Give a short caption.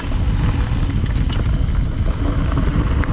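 Wind buffeting the microphone and a mountain bike's tyres rumbling over a dirt trail on a fast downhill run, with scattered clicks and rattles from the bike.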